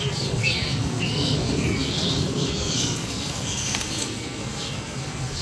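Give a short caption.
Small songbirds chirping busily in quick, short notes, some of them gliding, with a steady low rumble underneath.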